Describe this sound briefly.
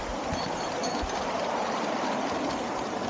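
Miniature live-steam locomotive and its riding car running along the track, heard from the car behind the engine: a steady rolling rumble of wheels on rails.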